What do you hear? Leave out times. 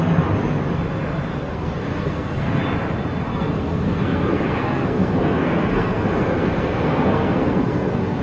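Japan Airlines Boeing 767 jet airliner on approach with its gear down: a steady rush of jet engine noise that slowly grows louder as it comes overhead.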